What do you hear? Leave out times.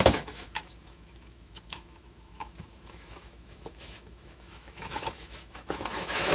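Cardboard shipping box being opened by hand: scattered scrapes, clicks and tearing as the packing tape is cut and the flaps are pulled open.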